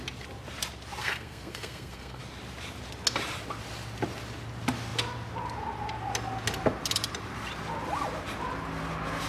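Irregular clicks and knocks of hand tools on metal while the front engine pulley is being unbolted, over a steady low hum.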